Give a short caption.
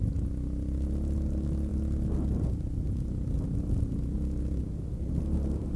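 Yamaha XT 350's single-cylinder four-stroke engine running as the bike rides a rough dirt track, its pitch shifting up and down with the throttle, under heavy rumble from wind and the bumpy ground on the mounted camera.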